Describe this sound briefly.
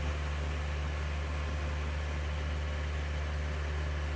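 SFEC SFT60 mini HDD drill's engine running steadily at constant speed.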